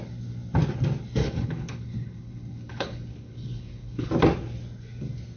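Cardboard milk cartons being set down and shifted in a clear plastic organizer bin on a wooden tabletop: a few separate knocks and taps, the loudest about four seconds in, over a low steady hum.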